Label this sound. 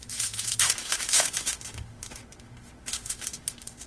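card pack wrapper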